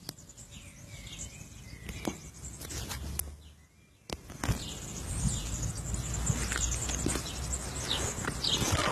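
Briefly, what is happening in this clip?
Outdoor ambience with a few faint bird chirps.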